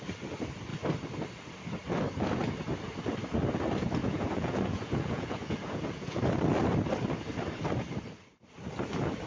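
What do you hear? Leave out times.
Express train running at speed, heard from a passenger coach: a steady rushing noise with the wheels clattering over the rail joints.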